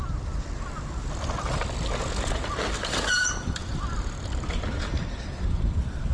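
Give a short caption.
Outdoor street ambience: low rumble of wind and distant traffic.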